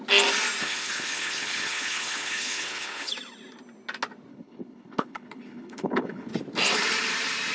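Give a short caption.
Electric mitre saw cutting pine battens.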